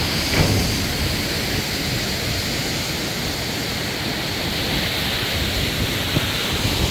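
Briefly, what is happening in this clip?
Mountain waterfall rushing steadily as it cascades over rocks between snowbanks.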